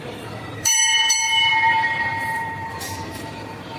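Hanging brass temple bell struck twice by hand, about half a second apart. It rings on with a clear, several-toned ring that fades over the next two seconds or so.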